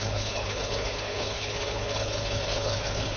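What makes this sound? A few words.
lawn equipment engine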